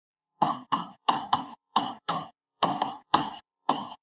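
A stylus knocking against the screen of an interactive smart board as letters are handwritten. About ten short, sharp taps come at an uneven pace, starting after half a second of silence.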